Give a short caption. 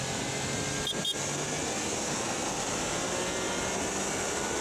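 A Yamaha Niken being ridden on the road: wind and road rush on a camera mounted low at the front wheels, with the motorcycle's engine rising in pitch several times as it pulls.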